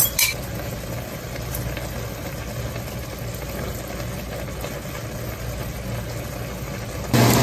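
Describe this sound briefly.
Beef and onions frying with a low sizzle in a nonstick pan while metal tongs stir, clicking sharply against the pan a few times.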